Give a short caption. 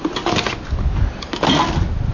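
Empty aluminium drink cans and plastic bottles clinking and clattering as they are dropped into a plastic bag.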